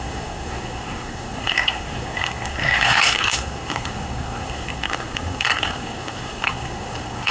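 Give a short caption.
Steel ball weights rolling along the inside of a 3D-printed plastic minnow lure body and clacking against each other and the plastic as the lure is tilted back and forth, shifting the weight and locking it back in place.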